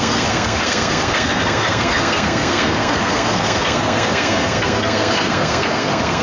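Passenger train of open cars behind a steam locomotive rolling along the track, a steady rumble with wheels clicking over the rail joints and light wheel squeal on the curve. A hiss comes in about a second before the end.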